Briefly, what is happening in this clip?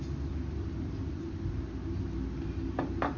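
Spoons and forks clinking and scraping against ceramic bowls and plates as two people eat, in short irregular clinks, over a steady low background hum.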